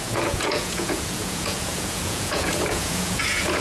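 A few faint, irregular clicks from the elevation mechanism of a metal-and-plastic OO gauge model railgun cannon as the barrel is pressed to raise or lower it into its click-stop positions.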